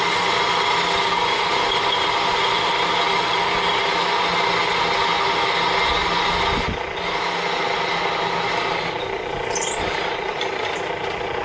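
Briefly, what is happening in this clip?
Dunlap 103 drill press running under its electric motor and belt-and-pulley drive.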